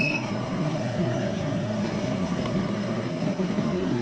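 Steady hum and whoosh of a 50 W CO2 laser cutter's fans and pumps running with the machine switched on. A short high beep sounds right at the start, and a single light click a little past halfway.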